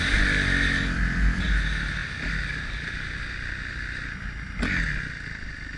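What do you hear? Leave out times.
Kawasaki KX250F single-cylinder four-stroke dirt bike engine running and revving while ridden.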